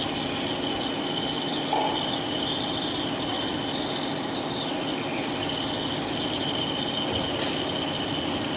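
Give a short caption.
EDM drilling machine burning a hole into carbide: a steady electrical hum with a steady high whine, broken by three short hissing spurts of spray.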